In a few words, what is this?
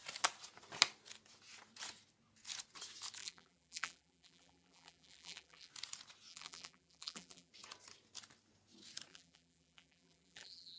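paper pages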